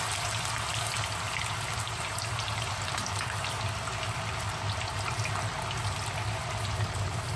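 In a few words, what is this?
water tap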